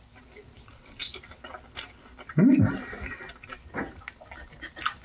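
A man chewing food, with scattered light clicks of a fork and knife on a plate. A little under two and a half seconds in comes a short, loud, falling hum from his voice.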